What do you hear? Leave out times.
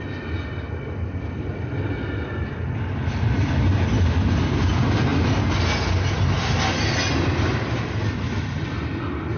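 CSX double-stack container train's well cars rolling past: a steady rumble of steel wheels on rail, with a few sharp clanks.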